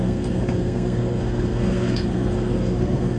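A few faint snips of small scissors trimming ribbon tails, heard as light ticks over a steady low electrical hum.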